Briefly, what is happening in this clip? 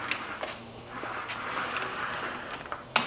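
A 6-inch paint roller spreading wet contact cement across a Formica laminate sheet: sticky, rasping swishes with small clicks, rising and falling with each back-and-forth stroke.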